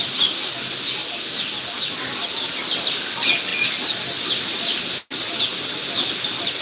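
Birds chirping, with many short high chirps repeating throughout over a steady background hiss, and two louder, lower arched calls near the end. The sound cuts out completely for an instant a little past halfway.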